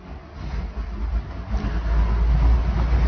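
A low rumble that grows steadily louder.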